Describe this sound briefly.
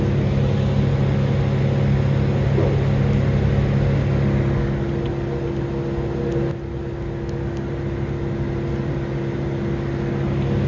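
Steady low mechanical hum made of several even tones.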